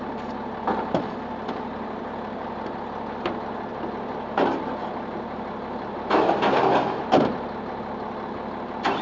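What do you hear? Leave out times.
Diesel engine of a PLS 820 20-ton hydraulic mobile crane running steadily.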